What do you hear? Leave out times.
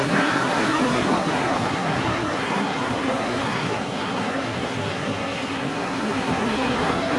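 Kiha 183 diesel multiple unit approaching slowly on the track, a steady running noise from the train.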